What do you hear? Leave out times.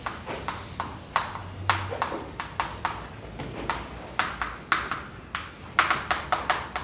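Chalk tapping and scratching on a blackboard as formulas are written.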